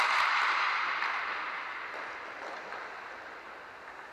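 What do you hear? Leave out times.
Inline hockey play in a large echoing hall: a steady rumble of skate wheels, with repeated sharp cracks of sticks and pucks striking the boards. A few cracks are much louder than the rest, and each one rings out and dies away slowly.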